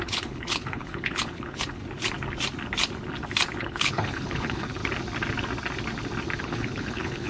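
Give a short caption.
Korean army stew (budae jjigae) simmering in a frying pan.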